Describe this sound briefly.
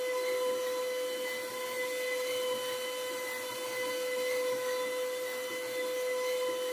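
CNC router spindle running with a steady high whine while its bit carves a pyramid pattern into a wooden board, the cutting noise swelling and easing as the head moves.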